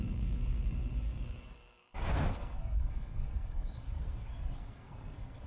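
Low steady hum of a large empty arena, cutting off about one and a half seconds in. Then quieter outdoor ambience with a few birds chirping in short rising and falling calls.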